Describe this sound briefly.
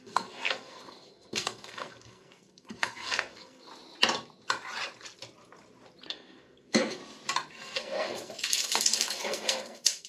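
A metal spoon clinking and scraping against a stainless steel pot while fish and vegetables freshly dressed with hot oil are stirred thoroughly: irregular knocks.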